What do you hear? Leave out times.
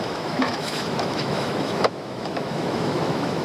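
Sea wash and wind around a small open fishing boat: a steady noisy rush of water against the hull and wind on the microphone.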